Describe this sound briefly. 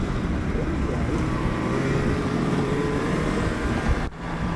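Snowmobile engine running under way, its pitch rising and falling as the throttle is worked.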